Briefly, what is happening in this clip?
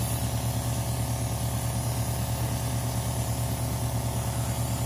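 Air-powered solvent spray gun hissing as it blasts solvent over a cast-iron engine block.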